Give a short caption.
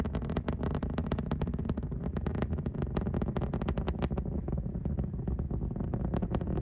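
Artemis I Space Launch System rocket's four RS-25 engines and two solid rocket boosters heard from about three miles away: a loud, continuous low rumble shot through with dense crackling.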